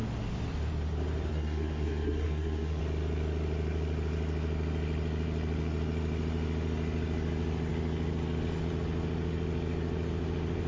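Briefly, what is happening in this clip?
A 1984 Peterbilt 362 cabover's Caterpillar 3406B inline-six diesel running steadily at highway speed, over wind and road hiss.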